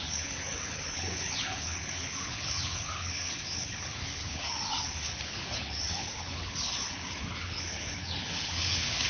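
Small birds chirping, short high falling calls repeating about once a second, over a steady low outdoor hum.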